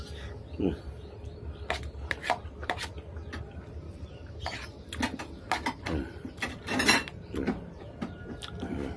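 Close-up eating sounds: a metal spoon scooping and clinking in a plastic bowl of goat curry and rice, with wet chewing and lip smacks as irregular sharp clicks. The loudest cluster comes about six and a half seconds in. A low steady hum runs underneath.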